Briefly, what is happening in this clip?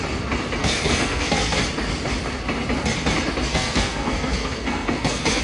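A JR Freight container train of Koki container wagons rolling past at steady speed, its wheels clacking in a rhythm over the rail joints over a continuous rumble.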